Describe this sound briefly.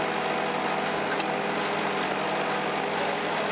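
Bull HD 60 Smart backhoe loader's engine running steadily as the backhoe arm digs.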